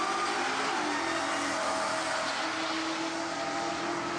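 Two cars accelerating hard down a drag strip on a quarter-mile pass. Their engine pitch rises and drops back at each gear change.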